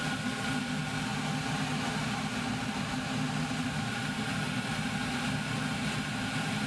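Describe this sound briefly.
Steady running noise of the Nihonkai sleeper train pulling out, heard in the conductor's compartment at an open window: a constant hum with a few steady tones over a deep rumble.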